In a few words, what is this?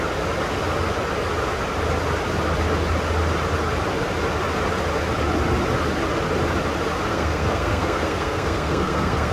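rain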